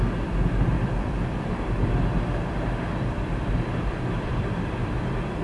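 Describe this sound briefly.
Loaded covered hopper cars of a freight train rolling past a grade crossing: a steady rumble of steel wheels on the rails.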